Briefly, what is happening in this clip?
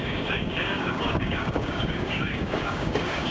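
British Rail Class 121 "bubble car" diesel railcar running along the line, heard from an open window onboard: diesel engine, wheels on the rails and rushing air.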